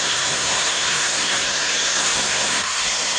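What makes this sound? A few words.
power tool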